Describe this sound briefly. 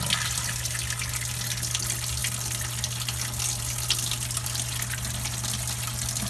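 Dirty carpet-cleaning wastewater pouring steadily from a hose onto a floor drain, splashing and foaming, with a steady low hum underneath.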